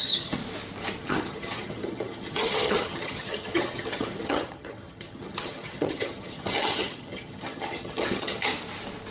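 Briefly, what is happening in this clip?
Cardboard box being cut and pried open with small children's scissors: irregular snips, scrapes and rustling of cardboard and tape.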